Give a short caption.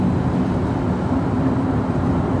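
Steady low mechanical hum of a metro station.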